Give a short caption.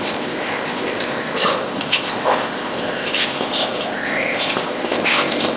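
Close-up eating sounds of rice and fish curry eaten by hand: wet mixing of rice and curry by fingers, chewing and lip smacks, with many short, sharp clicks scattered throughout.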